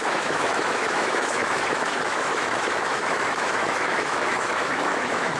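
A large crowd applauding steadily, a dense patter of many hands clapping, thinning out at the very end.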